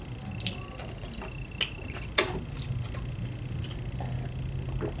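Mouth sounds of eating Doritos nachos close to the microphone: a handful of separate sharp crunches and snaps, the loudest about halfway through. Near the end, quieter sips from a plastic cup.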